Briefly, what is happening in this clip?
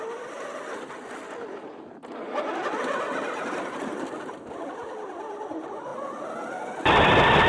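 Remote-control 1/6-scale Opel Blitz model truck's drive motor and gears whining, the pitch rising and falling as the truck speeds up and slows down.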